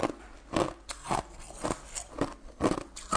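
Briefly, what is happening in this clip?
Chunks of ice bitten and chewed, picked up close by a clip-on microphone.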